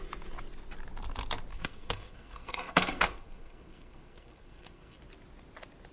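Clear gauge-handling tape (PCT-2M) being pulled off its dispenser roll and torn off, with clicks and short rasps as the strip is handled. Quieter, with only faint ticks, for the last few seconds.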